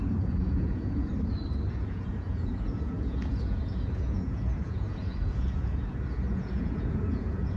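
Small birds chirping faintly here and there over a steady low outdoor rumble.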